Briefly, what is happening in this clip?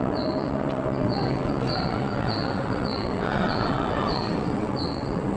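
Chalk in a large blackboard compass scraping along the chalkboard as an arc is drawn.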